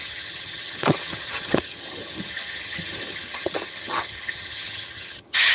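A metal spatula clinks against a steel bowl and an iron karahi as fried cauliflower florets are lifted out of the oil. There are two sharp clinks about a second in and a few lighter taps after, over a faint hiss of oil. Near the end a much louder sizzle of frying cuts in suddenly.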